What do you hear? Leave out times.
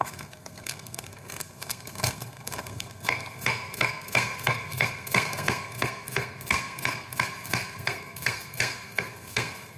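Kitchen knife chopping onion on a wooden cutting board.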